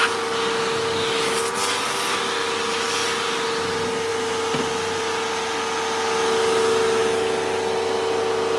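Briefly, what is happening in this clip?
Hoover vacuum cleaner running with a steady high motor whine as its hose sucks sand and bits of cut-up pencil-top eraser off a tabletop, with a few sharp ticks of debris going up the hose.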